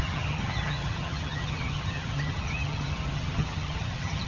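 Small birds chirping in short, quick calls, over a low, uneven rumble.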